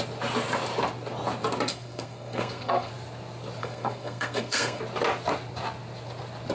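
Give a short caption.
Handling of trading-card packaging: a metal collector's tin being unlatched and its lid opened, with scattered sharp clicks and clanks.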